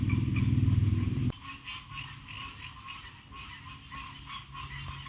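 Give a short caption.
Frogs calling in a chorus of rapid, pulsing calls.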